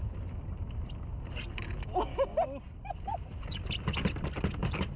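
Wind rumbling on the microphone, with a few short, high vocal sounds about two seconds in and a quick run of sharp clicks and knocks about four seconds in, as a fish is reeled up to the kayak and the landing net is readied.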